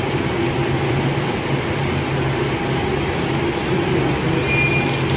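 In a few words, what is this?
machine hum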